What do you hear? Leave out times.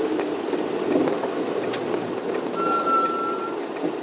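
Shuttle bus engine and road noise heard from inside the passenger cabin, the engine note rising and falling as the bus drives on.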